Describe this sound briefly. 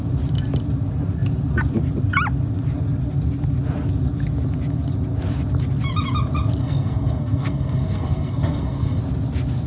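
Two-week-old miniature pinscher puppies giving a few short, high squeaks and whimpers.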